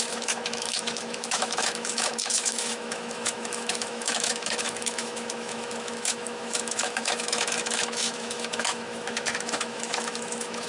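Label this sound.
packaging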